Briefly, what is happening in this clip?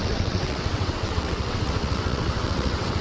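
Motorcycle engine running steadily with a fast, even beat, over the rush of a fast, muddy stream flowing over rocks.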